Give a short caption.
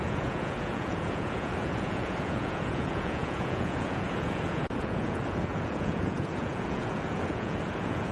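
Ocean surf breaking offshore and washing up a flat sandy beach: a steady, even rush with no single wave standing out.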